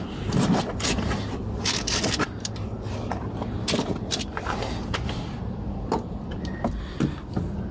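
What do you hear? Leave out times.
Irregular scraping and knocking of objects being handled, over a faint steady hum.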